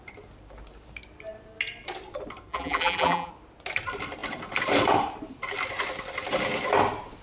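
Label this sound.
sewing machine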